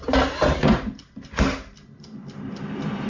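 Air fryer basket pushed into the unit, clattering and knocking, then clicking home with a sharp click about one and a half seconds in. About two and a half seconds in, the Tower air fryer's fan starts running steadily while its mechanical timer ticks about three times a second.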